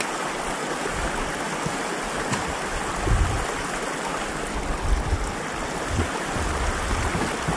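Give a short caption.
Small snowmelt creek running steadily over rocks, an even rushing and trickling of water.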